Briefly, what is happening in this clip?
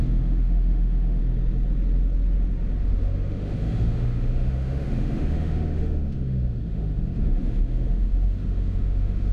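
Mercedes-Benz MB-trac tractor's diesel engine running steadily under way.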